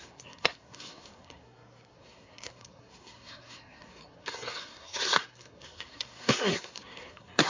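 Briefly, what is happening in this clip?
Close-up eating sounds: a person biting into and chewing a mini pecan pie, with scattered crunches and mouth clicks over a steady low hum.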